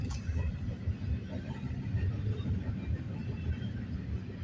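Double-stack intermodal freight train rolling past at a level crossing: a steady low rumble of wheels on rail, muffled inside a car.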